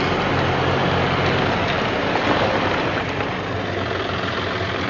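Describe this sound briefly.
Diesel engine of a tractor-mounted front loader with a bale grabber running steadily as the machine drives and lifts a compressed bottle bale.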